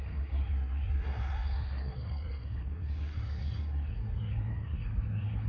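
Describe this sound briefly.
A steady low rumble.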